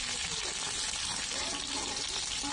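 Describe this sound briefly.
Pangas fish pieces sizzling steadily as they fry in oil in a large iron kadai. A metal spatula scrapes and knocks against the pan now and then as the pieces are turned.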